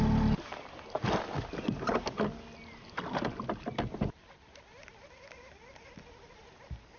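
Small outboard motor running, cut off about half a second in. Then a few seconds of sharp knocks and clatter from gear being handled on a small aluminium fishing boat's bow deck, by the trolling motor, before it goes quiet.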